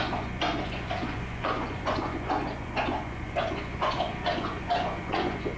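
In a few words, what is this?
dog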